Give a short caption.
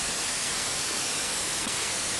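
Loud, steady static hiss like white noise, even and unchanging throughout, with nothing else heard through it. It is typical of a corrupted stretch of recording.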